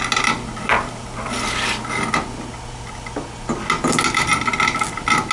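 Thin steel support cable being threaded through a sheet-metal box-support bracket: wire scraping and rubbing against the metal, with light clicks and clinks, busiest in the last two seconds.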